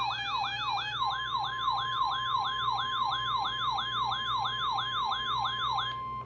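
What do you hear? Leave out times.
Several NOAA weather radios alarming together for a severe thunderstorm warning.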